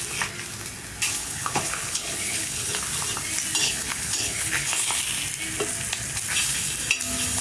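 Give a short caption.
Lamb spleens sizzling steadily on a hot flat tawa griddle, with scattered clicks and scrapes of a metal spatula turning them. They are being seared whole to firm them up for cutting.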